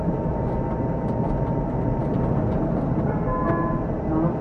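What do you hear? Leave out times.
Tram running along its rails, heard from inside the driver's cab: a steady rumble of wheels and running gear.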